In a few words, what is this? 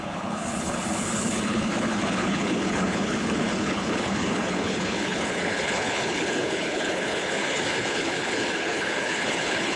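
passenger train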